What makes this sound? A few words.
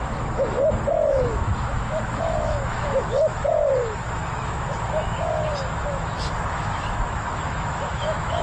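dove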